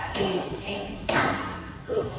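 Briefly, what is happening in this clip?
Mostly a woman speaking, with the thuds and taps of dance steps on a wooden floor.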